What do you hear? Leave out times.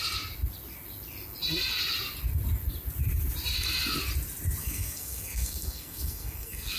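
Goats bleating.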